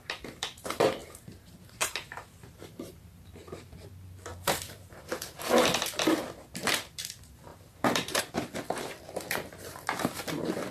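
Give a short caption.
Aluminium foil takeaway tray being handled and its card lid pressed down and crimped.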